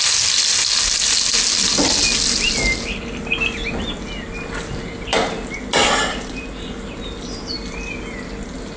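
Chicken breasts sizzling in butter and oil in a stainless steel frying pan, the sizzle stopping abruptly about two and a half seconds in. After that a quieter stretch with birds chirping in the background and two sharp clinks about four and a half and five and a half seconds in.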